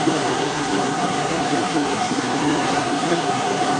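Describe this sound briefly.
A 1998 Johnson 30 HP two-stroke outboard motor running steadily in a test tank, its speed unchanged throughout.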